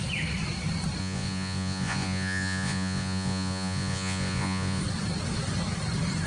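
Steady low rumble with a thin, steady high whine above it, broken by a few scattered clicks and short chirps.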